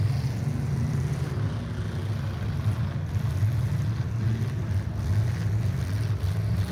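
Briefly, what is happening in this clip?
Several demolition derby cars' engines running and revving at once, a loud, steady low rumble that swells and dips.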